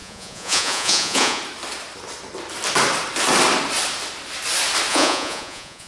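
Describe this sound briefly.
Scissors cutting open a large cardboard box, in several scraping, rustling strokes along its taped edge with short pauses between them.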